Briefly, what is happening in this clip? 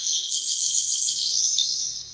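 Goldfinch singing.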